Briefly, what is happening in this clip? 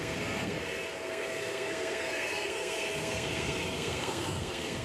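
Steady whine and rush of a jet aircraft's turbine, with one constant high tone held the whole time, under a murmur of voices.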